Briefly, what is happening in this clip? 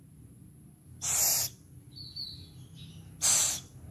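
Owlets calling.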